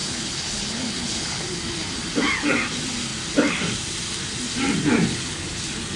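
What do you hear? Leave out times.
Onions frying in hot oil in a large steel wok: a steady sizzle, with a few brief words of talk in the background.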